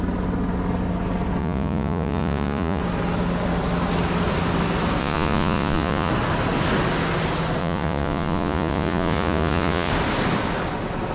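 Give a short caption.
Ocean surf breaking and washing over the sand in swells that rise and ease several times, with wind rumbling on the microphone.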